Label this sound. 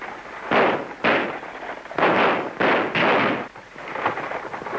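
gunshot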